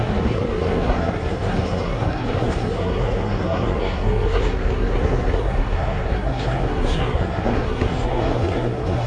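Volvo B7TL double-decker bus on the move, heard inside the upper deck: a steady low rumble of engine and road, with a thin whine that drifts in pitch, fades about halfway, and is followed later by another whine, plus a few faint rattles.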